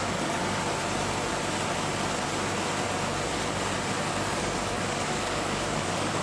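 Wide-belt sanding machine running, a steady, even rushing noise with a low hum underneath.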